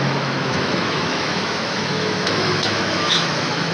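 Steady mechanical hum in the background, with two sharp metallic clicks about three seconds in as the metal parts of a scooter's centrifugal clutch assembly are handled.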